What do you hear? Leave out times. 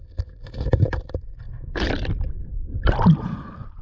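A fishing magnet hauled in on its rope, dragging and catching on rocks: irregular scraping, knocking and clunks over a low rumble.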